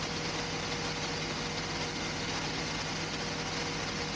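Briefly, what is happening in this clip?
Engine-room machinery running: a loud, steady drone of diesel engines and generators.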